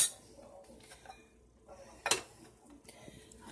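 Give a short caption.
Metal ladle clinking and scraping against a stainless steel pot as the beans are stirred.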